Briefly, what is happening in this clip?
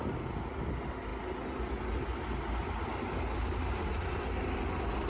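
Ford Transit 2.0 TDCi diesel engine idling steadily, a low even hum.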